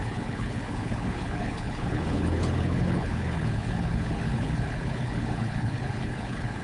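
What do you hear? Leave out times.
Battered chicken intestines (isaw) deep-frying in a large wok of hot oil, a steady sizzle.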